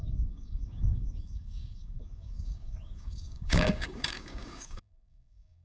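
Birds chirping over a low rumble of wind, then a single sharp, loud crack about three and a half seconds in, a speargun being fired, with a short noisy rush after it before the sound cuts off abruptly.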